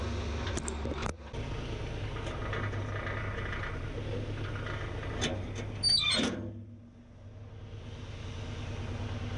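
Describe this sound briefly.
Bobcat 463 skid-steer loader's diesel engine running steadily under load while it pushes and grades dirt.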